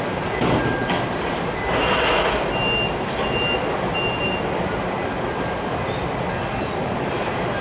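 Toyota forklift backing up: its reversing alarm beeps three short times, over the steady running of its engine. A single sharp knock comes just under half a second in, the loudest sound.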